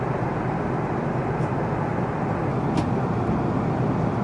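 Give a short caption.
Steady rumble and rush of air inside a large jet aircraft in flight, its engines and airflow heard through the cabin.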